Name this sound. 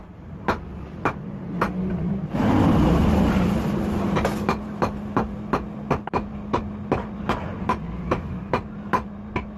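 hammer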